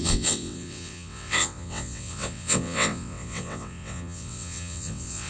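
Metal hand tools clicking against metal while working on the car's suspension: three quick, sharp clicks at the start, then a few faint taps.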